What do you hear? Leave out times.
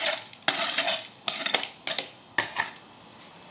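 A white cutting board being handled.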